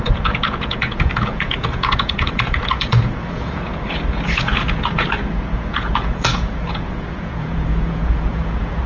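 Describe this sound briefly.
Computer keyboard typing: two quick runs of keystrokes, with a few louder single clicks before, between and after them.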